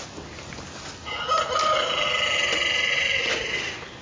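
A rooster crowing once: one long call that starts about a second in and is held for about two and a half seconds.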